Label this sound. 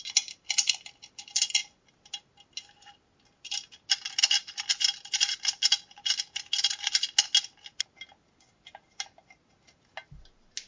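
metal parts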